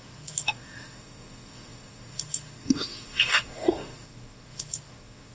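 Computer mouse button clicks, a handful of quiet double clicks spread a second or two apart over near silence, with a faint soft sound or two near the middle.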